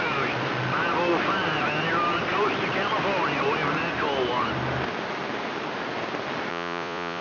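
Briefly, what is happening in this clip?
CB radio receiving on a weak signal.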